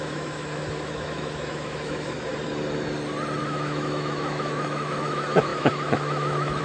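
Small electric motor of a 1/10-scale RC crawler whining under load as a tow line hauls a second crawler up a gravel slope. A steady hum runs throughout, with a higher, wavering whine setting in about three seconds in. A few sharp clicks come near the end.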